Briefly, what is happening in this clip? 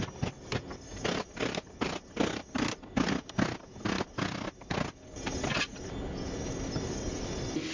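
Hand hammer striking the aluminium (Birmabright) body panels of a Land Rover Series 2a.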